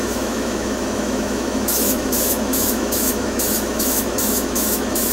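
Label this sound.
aerosol spray can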